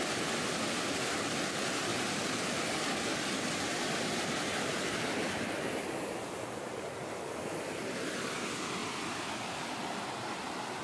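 Small mountain waterfall splashing down over rock slabs: a steady rush of falling water that drops a little in level and gets slightly duller about two-thirds of the way through.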